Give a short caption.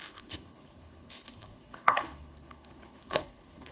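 Small plastic beads tipped onto glitter slime and pressed in by hand: irregular clicks of beads knocking together and sticky crackles of the slime.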